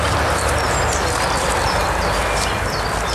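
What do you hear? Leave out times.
Footsteps on a wood-chip woodland path, with small birds chirping and singing high above the walking noise.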